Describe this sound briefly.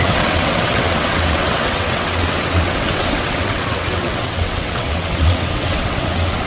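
Small surf waves breaking and washing through the shallows in a steady rush of water.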